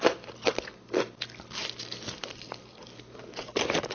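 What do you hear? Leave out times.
Close-miked eating: a person biting and chewing crunchy food, with irregular crisp crunches.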